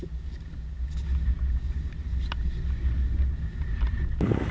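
Ford Focus engine and road drone heard inside the cabin while driving, a steady low hum. About four seconds in, it changes abruptly to a louder hiss of tyres on wet asphalt, heard from outside the car.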